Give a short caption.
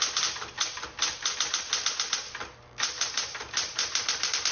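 Smith-Corona Electra 210 electric typewriter being typed on quickly.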